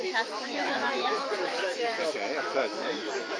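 Several people talking over one another around a dinner table: continuous conversational chatter, with no single clear voice.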